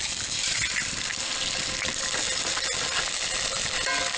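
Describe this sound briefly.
Eggs frying in bacon grease in a cast-iron skillet: a steady sizzle, broken by a few short, sharp clicks.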